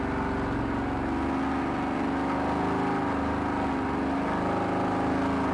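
Homemade all-terrain vehicle's engine running steadily under load as it drives along a wet, grassy track, heard from inside its tented cab.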